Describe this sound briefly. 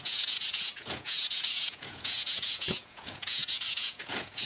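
Aerosol spray can of low-gloss black Duplicolor engine enamel spraying a brake drum, hissing in many short bursts with brief breaks between them.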